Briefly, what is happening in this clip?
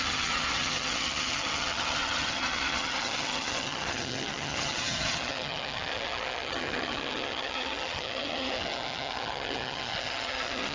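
Powerworks 1700 PSI electric pressure washer running: a steady hiss of the water jet spraying against vinyl siding over the steady hum of its electric pump motor.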